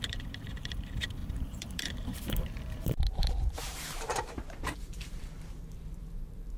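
Wooden spoon stirring and scraping a potassium nitrate and sugar mixture in a stainless steel pot, in irregular clicks and scrapes with one louder knock about halfway. The stirring stops about three quarters of the way through.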